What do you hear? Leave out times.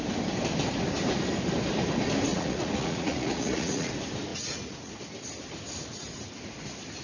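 Freight train of boxcars rolling past at speed: a steady rumble and clatter of steel wheels on the rails, with short high squeaks now and then.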